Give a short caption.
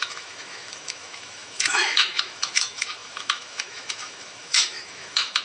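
Needle-nose pliers clicking and scraping against a twisted wire and small metal parts in a chainsaw's carburettor compartment.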